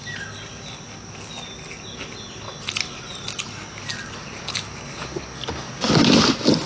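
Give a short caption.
Eating sounds: faint mouth clicks and chewing over a low steady hum.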